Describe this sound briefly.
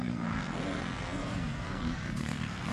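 Several motocross dirt bike engines racing, revving up and down as the riders accelerate and shift.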